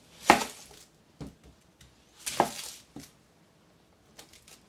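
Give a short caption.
Kitchen knife cutting an onion on a cutting board: a few sharp knocks of the blade hitting the board.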